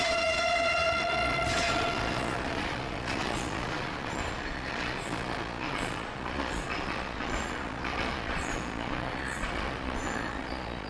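Siemens Desiro diesel multiple unit sounding one long single-note horn blast of about three seconds just after the start. The train's running noise then fades as it moves away, with a couple of sharp clicks from the rails.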